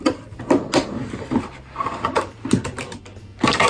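Light, irregular clicks and taps of small plastic pieces being handled: fingerboards and a clear plastic packaging tray. A louder scuffing noise comes near the end.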